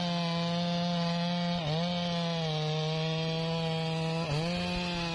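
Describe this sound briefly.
Stihl chainsaw at full throttle cutting through a mahogany log, its engine note held steady under load with small regular dips.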